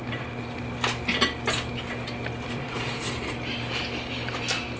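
A bite of a fish taco being chewed: a few soft clicks and taps, several between about a half and one and a half seconds in and one more near the end, over a steady low electrical hum.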